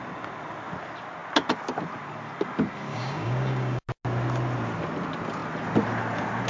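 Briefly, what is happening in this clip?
Car driving along a road with steady road and wind noise.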